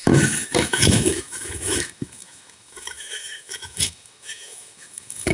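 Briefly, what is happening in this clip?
Wooden popsicle sticks and craft supplies clattering and rustling as they are handled and sorted.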